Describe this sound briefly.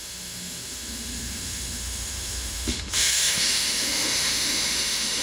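Plasma cutting machine cutting steel plate.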